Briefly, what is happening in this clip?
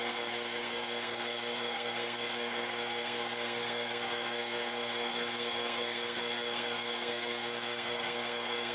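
Snap-on PS134 Pro air-conditioning service station running with a steady hum of several held tones, its machinery working through a refrigerant service cycle.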